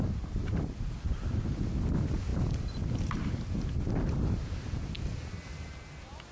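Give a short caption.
Wind gusting on the microphone, a low rumble that swells and fades in waves.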